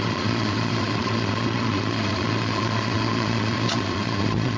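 Gas furnace running at full fire: a steady hum from the draft inducer motor under the even rush of the lit gas burners. One heat exchanger tube is blocked, so the flame from that burner rolls out the front while the pressure switch still lets the unit fire.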